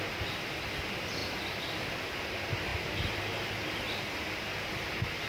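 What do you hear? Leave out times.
Outdoor woodland ambience: a steady even hiss with a few faint bird chirps and occasional brief soft low thumps.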